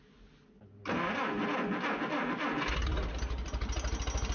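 1957 Case 310 Terratrac's four-cylinder gasoline engine cranking on the starter, beginning about a second in, then catching about two seconds later and running with a steady, rapid low pulse.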